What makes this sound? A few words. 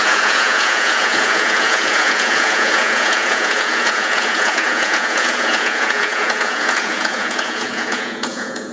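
applause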